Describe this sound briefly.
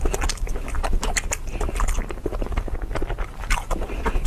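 Close-miked eating sounds: chewing and slurping of spicy food, with irregular wet mouth clicks and smacks.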